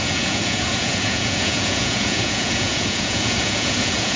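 Waterfalls pouring into a bathing pool: a steady, unbroken rush of falling water.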